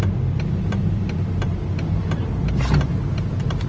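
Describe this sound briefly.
Diesel school bus engine idling, heard through the windshield of a car behind it.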